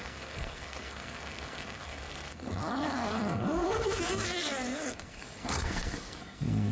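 Steady hiss of heavy rain on a tent, then a drawn-out, wavering voice-like sound that glides up and down in pitch for about two seconds, a sharp click, and a short low vocal sound near the end.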